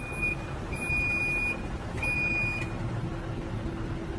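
An Isuzu Giga truck's warning beeper sounding three even, high beeps about a second apart, then stopping, over the steady running of its 6UZ1 diesel engine.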